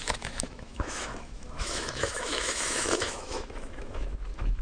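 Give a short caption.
Close-miked eating of spicy fire noodles: a mouth slurping and chewing the noodles, with a dense run of small wet clicks and smacks.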